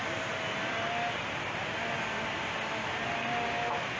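Steady rushing roar of the distant waterfalls, with faint snatches of voices over it.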